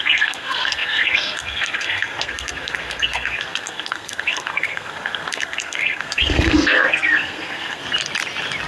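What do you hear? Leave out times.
Rose-ringed parakeets feeding on rice grains off concrete: many small clicks of beaks pecking and cracking grain, with scattered soft chirps.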